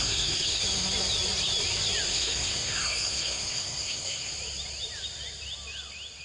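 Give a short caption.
Nature ambience of insects and birds: a steady high-pitched insect drone.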